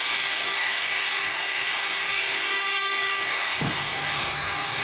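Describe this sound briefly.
Corded electric drill running steadily as it bores a hole into a small octagonal wooden base, a steady whine throughout.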